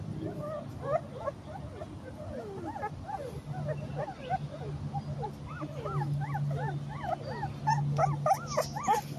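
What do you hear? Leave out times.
A two-week-old pit bull puppy crying in a long run of short, high-pitched whimpers and squeals.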